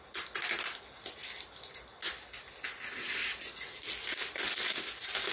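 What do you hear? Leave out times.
Plastic packaging crinkling and crackling as it is handled and pulled off, with irregular sharp snaps.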